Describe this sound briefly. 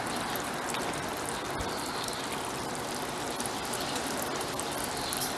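Rain falling on a garden pond: a steady patter with scattered drop clicks.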